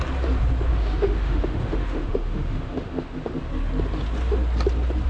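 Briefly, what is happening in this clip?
Off-road vehicle's engine running with a steady low rumble, with frequent knocks and rattles from the body and suspension as it drives over rough ground.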